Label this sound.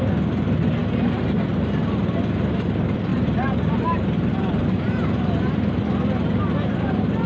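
engine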